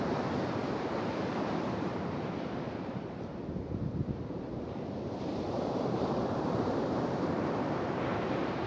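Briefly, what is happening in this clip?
Sea surf breaking on a sandy beach: waves crash and wash up the shore.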